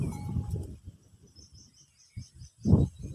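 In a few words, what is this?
wind noise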